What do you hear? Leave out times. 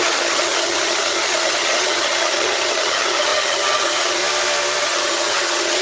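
Economy hot rod pulling tractor's engine running hard at high revs while hauling the weight sled.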